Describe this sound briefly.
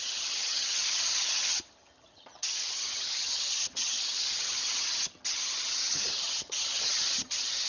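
Gravity-feed spray gun spraying primer.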